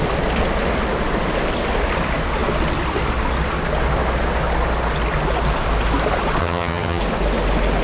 grube louise, walk thru high grass to small river
daytime walk thru high grass and dry branches to a small river
soundmap nrw: social ambiences/ listen to the people - in & outdoor nearfield recordings